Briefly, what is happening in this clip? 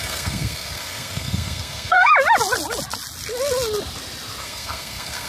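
German Shepherd dogs yelping while they play in a spraying garden water jet.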